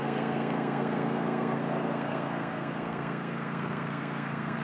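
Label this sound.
engine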